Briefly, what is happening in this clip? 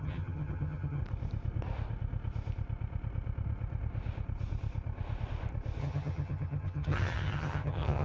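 Kawasaki Versys 650's parallel-twin engine running steadily while riding.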